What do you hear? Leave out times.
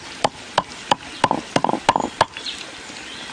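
Pestle pounding chillies in a clay mortar.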